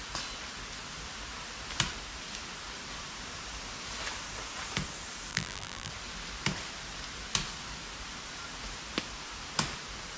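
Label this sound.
machete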